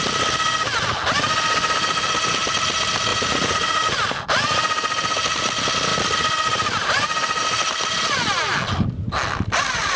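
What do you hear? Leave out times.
Electric drill mixing groundbait: the motor whines steadily at high speed.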